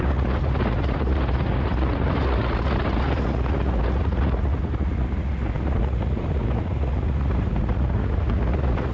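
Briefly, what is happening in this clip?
Wind rushing over the microphone on a moving Yamaha Super Ténéré 1200.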